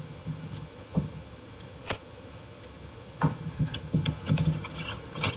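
Paper being handled and pressed down onto card: soft rustling and small taps, with one sharp click about two seconds in that is the loudest sound.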